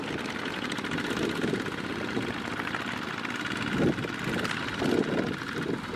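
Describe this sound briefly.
Kubota ZT155 single-cylinder diesel engines on two-wheel walking tractors running hard as they pull loaded trailers through deep mud, with a pulsing beat.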